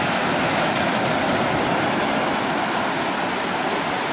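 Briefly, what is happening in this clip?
Low ocean surf breaking and washing up a flat sandy beach: a steady rush of waves that swells and eases several times.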